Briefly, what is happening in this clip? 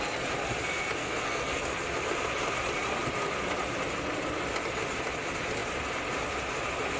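Steady rush of airflow over a glider's canopy and fuselage in flight, heard from inside the cockpit.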